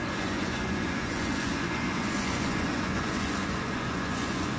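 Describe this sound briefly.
Automatic shrink-wrap packaging machine for garbage-bag rolls running.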